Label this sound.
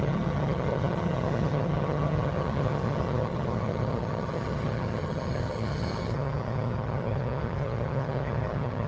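diesel locomotive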